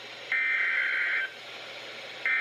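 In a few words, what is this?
EAS header tones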